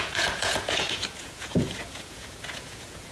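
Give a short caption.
A deck of cards being shuffled by hand.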